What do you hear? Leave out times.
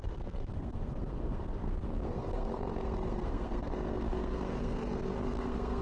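Motorcycle engine running at a steady cruise, with wind noise buffeting the rider's microphone.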